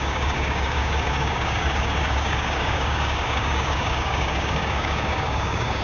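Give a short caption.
Cummins X15 diesel engine of a Peterbilt 389 semi tractor idling steadily.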